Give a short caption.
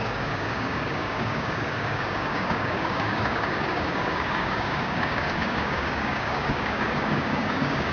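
OO gauge model trains running on the layout's track: a steady running noise of small motors and wheels on the rails.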